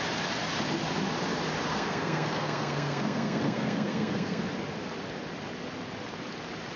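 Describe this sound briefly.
Street sound on a rain-soaked city street as a tram passes.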